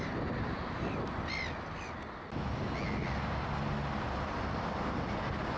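A crow cawing several times in the first half, over wind and the low steady rumble of a distant diesel locomotive engine.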